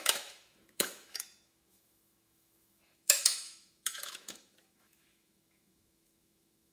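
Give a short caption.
Small plastic topping containers clicking and clattering in several short bursts as they are handled, tapped and shaken to sprinkle glitter onto slime in a glass dish.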